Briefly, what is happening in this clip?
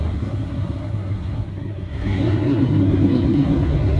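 Red OBS GMC pickup's engine running through a freshly fitted Corsa Bullet exhaust, first at a steady low rumble.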